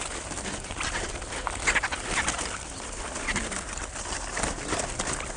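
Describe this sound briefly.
A crowd of small songbirds chirping and chattering, many short high calls overlapping one another.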